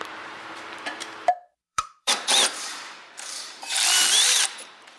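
Cordless electric ratchet running in several short bursts, tightening the bolts of a freshly fitted transfer case. The longest, loudest run comes near the end, its motor whine rising and falling.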